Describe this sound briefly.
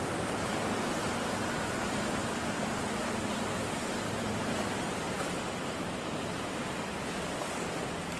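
Choppy sea swell churning and breaking in a steady rush of water, with a faint low drone of motorboat engines under it.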